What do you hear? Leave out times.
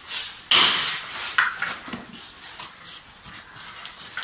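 Plastic wrapping rustling and crinkling as it is pulled off a soft-sided suitcase.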